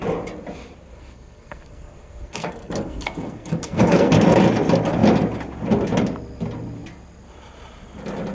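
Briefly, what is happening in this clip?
Stainless gas grill being wheeled over pavement.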